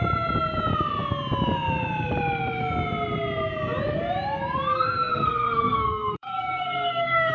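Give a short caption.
Several police vehicle sirens sound together. One holds a steady high tone while others wail in repeated quick rises and slow falls, out of step with each other.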